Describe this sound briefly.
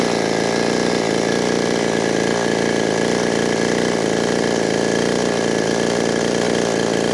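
Two-stroke clone chainsaw of about 62 cc idling steadily, with no cutting.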